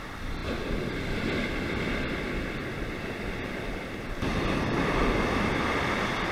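Surf washing up the shore, a steady rush of breaking foam, which gets a little louder about four seconds in.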